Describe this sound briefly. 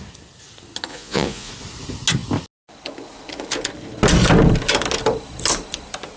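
A car door unlatched and opened.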